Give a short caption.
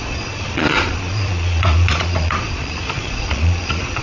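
Scattered light clicks and knocks of small metal parts and hand tools being handled while the solenoid body is fitted back onto a 47RE transmission valve body.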